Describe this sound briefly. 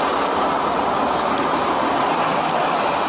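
Highway traffic noise: a steady rush of tyres and engines passing on the road.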